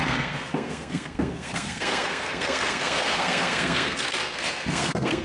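Cardboard delivery box and packing being handled: continuous rustling and crinkling, with scattered taps and knocks.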